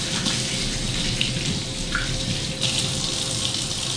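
Kitchen faucet running water into the sink, a steady hiss with a few light clicks.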